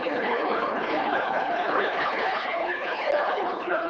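Many people talking at once: a steady jumble of overlapping conversation, with no single voice standing out.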